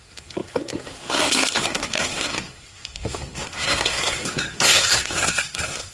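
Dry leaf litter and soil crunching and rustling in several irregular bursts as the forest floor is scraped away to uncover buried hed phao (earthstar) mushrooms. The bursts are loudest about one and a half seconds in and again about four and a half seconds in.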